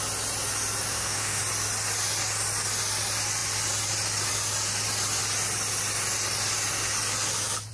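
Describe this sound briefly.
Pressure washer wand spraying a steady, hissing jet of rinse water against a house wall, over a steady low hum.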